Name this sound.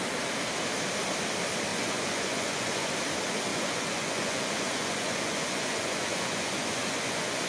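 noise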